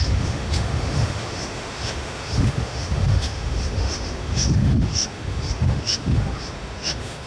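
Bulbul nestlings giving short, high begging chirps, about three a second, as they gape for food. Irregular low rumbles and bumps sit underneath.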